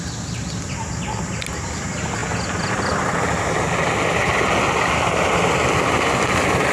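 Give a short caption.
A motorbike driving past.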